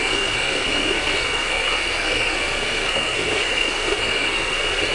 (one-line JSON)
{"title": "Pedernales River, TX, USA - Pedernales Riverbed", "date": "2015-10-03 21:45:00", "description": "Recorded with a Marantz PMD661 and a pair of DPA 4060s", "latitude": "30.30", "longitude": "-98.24", "altitude": "247", "timezone": "America/Chicago"}